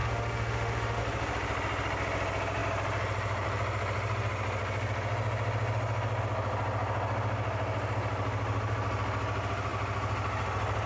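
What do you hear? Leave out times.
Yamaha YZF-R3's 321 cc parallel-twin engine idling steadily, run as an idle test to show that the salvage engine runs.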